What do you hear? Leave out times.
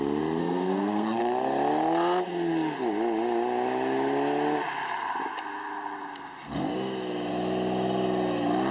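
Sports car engines, among them an Aston Martin Vantage, a Honda Civic Type R and a first-generation Honda NSX, accelerating hard away one after another. Revs climb and fall back at each gear change, over and over.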